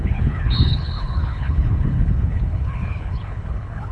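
A short, steady referee's whistle blast about a second in, over wind buffeting the microphone and scattered faint calls from across the field.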